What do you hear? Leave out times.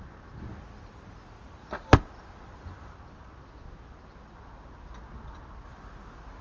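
Carbon arrow striking the target close by.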